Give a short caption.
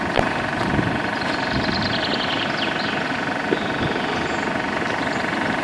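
Level crossing warning alarm sounding steadily while the barriers are down.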